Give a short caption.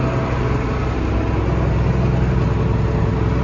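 Combine harvester and tractor running side by side in a soybean field while the combine unloads into a grain cart.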